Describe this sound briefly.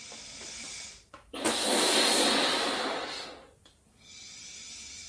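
A woman blowing up a latex balloon by mouth.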